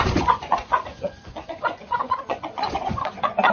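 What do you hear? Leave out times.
A flock of hens and roosters clucking and calling throughout.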